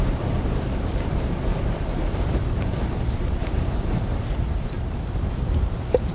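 Steady outdoor ambience: a high, even insect drone (crickets) over a low, steady rumble, with one faint tick about five and a half seconds in.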